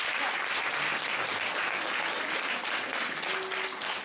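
Audience applauding: a dense run of many hands clapping together.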